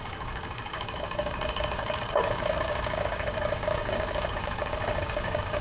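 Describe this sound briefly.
Small model steam engine with a flywheel running steadily on steam: a fast, even mechanical chuffing.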